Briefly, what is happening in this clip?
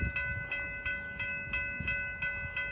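Freight train of tank cars rolling slowly past, a low uneven rumble with scattered wheel and coupler knocks. Over it, a grade-crossing bell rings with a steady high tone while the train occupies the crossing.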